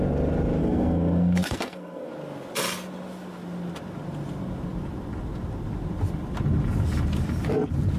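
Car cabin drone of engine and road rumble while driving, broken by a sharp click just under two seconds in, after which the low rumble drops away; a brief rush of noise follows about a second later, and the low drone gradually builds back.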